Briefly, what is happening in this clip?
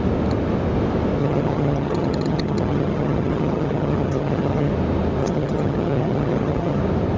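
Steady road noise inside a car cruising at highway speed: a low drone from the engine and tyres on asphalt, with a few faint ticks.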